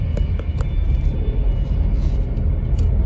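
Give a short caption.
Steady low rumble of a car driving slowly, heard from inside the cabin: engine and tyres on a concrete deck, with a few light clicks scattered through.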